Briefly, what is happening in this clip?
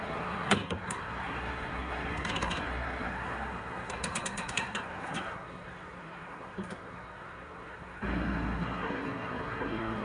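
Small hot-blued steel trap parts being reassembled with needle-nose pliers in a bench vise: scattered sharp metallic clicks and clinks as pieces are handled and fitted. Beneath them is a steady background noise that changes level abruptly several times.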